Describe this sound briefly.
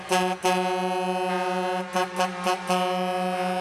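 Truck air horns blowing as lorry tractor units pass.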